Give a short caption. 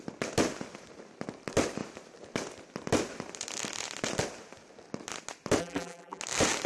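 Aerial fireworks bursting in a rapid series of bangs.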